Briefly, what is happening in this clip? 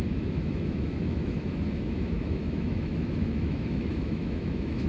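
Steady low drone of an Airbus A320's engines and airflow heard from inside the passenger cabin, with a few faint clicks.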